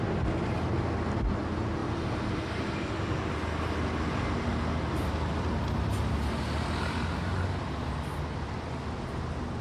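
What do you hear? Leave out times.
Road traffic passing on the street below: a steady rush of cars.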